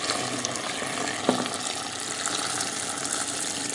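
Boiling water poured from a saucepan into a hot pan of browned chicken and green olives, with a faint steady pour and sizzle. A light knock comes about one and a half seconds in.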